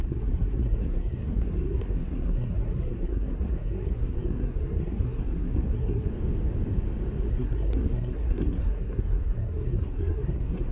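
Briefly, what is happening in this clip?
Vehicle driving on a rough dirt road: steady low engine and tyre rumble with scattered rattles and knocks from the bumps.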